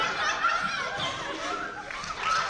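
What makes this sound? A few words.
audience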